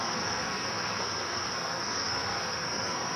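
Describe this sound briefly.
Steady chorus of field crickets, one continuous high-pitched trill without a break, over a steady low background noise.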